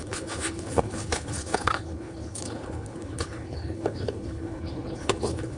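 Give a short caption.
Scattered light clicks and taps of a 3D-printed plastic pot mould being handled, over a steady low hum.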